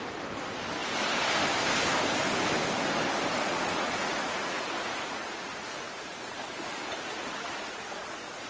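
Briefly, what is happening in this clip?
Small sea waves breaking and washing up a beach.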